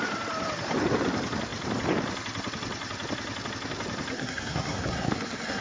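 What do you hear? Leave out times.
ATV engine running steadily under a heavy rush of wind on the microphone.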